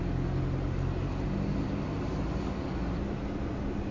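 Isuzu NPS 4x4 truck's four-cylinder turbo-diesel engine running as the truck drives slowly along a dirt track, a steady low drone that steps up a little in pitch about halfway through.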